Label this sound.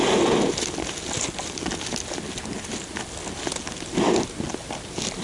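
black bear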